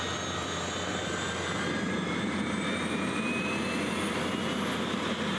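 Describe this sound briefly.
Rolls-Royce Tornado APU gas turbine in a modified Robinson R22 spooling up on its automatic start: a steady jet-engine rush with several whines slowly rising in pitch as it grows a little louder. The turbine is accelerating after light-off, a start the pilot judges very good.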